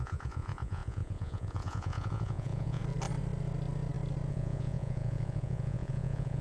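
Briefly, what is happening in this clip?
Small motorcycle engine running as it rides along.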